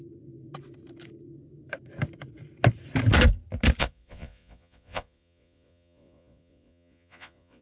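The lid of an ICECO JP50 Pro portable 12V compressor fridge-freezer is being lowered and shut, with handling knocks and a few loud thumps around three to four seconds in. After that, the sound inside the closed fridge is muffled to near quiet, with only a faint low hum and a couple of small clicks.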